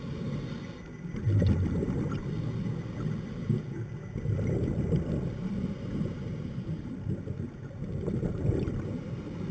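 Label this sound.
scuba bubbles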